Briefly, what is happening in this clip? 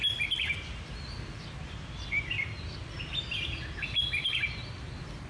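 Oriental magpie-robin singing.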